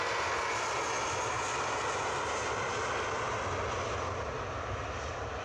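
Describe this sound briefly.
Jet airliner's engines passing by.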